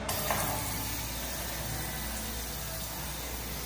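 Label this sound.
faucet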